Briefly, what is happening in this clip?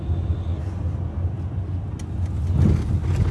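Car cabin noise while driving in city traffic.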